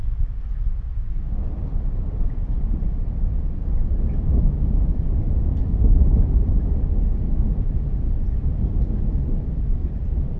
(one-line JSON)
{"title": "Park De Horst Den Haag, Nederland - Thunderstorms at night", "date": "2020-06-12 01:41:00", "description": "Recorded with a Philips Voice Tracker VT7500\nTotlal lenght has been shortened to just under 3 minutes.", "latitude": "52.09", "longitude": "4.36", "altitude": "2", "timezone": "Europe/Amsterdam"}